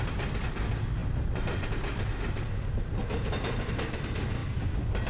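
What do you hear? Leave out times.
Loaded double-stack intermodal well cars of a freight train rolling past, steel wheels running on the rails with a clickety-clack.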